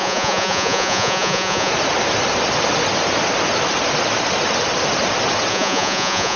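Spring water gushing and cascading over mossy rocks in a shallow mountain stream, a steady, even rush of water that swells up just after the start.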